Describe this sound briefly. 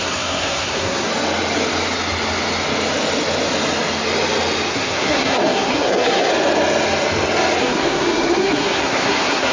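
A 250-bar high-pressure water jet from a handheld lance blasting against a loader's steel wheel rim: a continuous hissing spray over a steady low hum, swelling louder at times as the jet moves across the metal.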